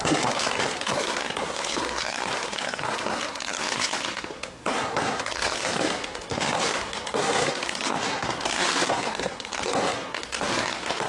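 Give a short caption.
A 296-shot 1.3G firework cake firing in rapid, near-continuous succession.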